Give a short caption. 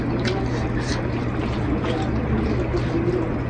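Wet eating sounds: a hand squishing rice and egg curry on a plate and the mouth chewing, with scattered sharp wet clicks.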